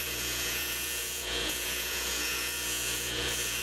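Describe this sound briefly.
Bench grinder running steadily while a hammer-knife mower blade is held against the wheel to sharpen its edge. The grinding hiss breaks off briefly several times as the blade is lifted and drawn back across the wheel, over the grinder's constant motor hum.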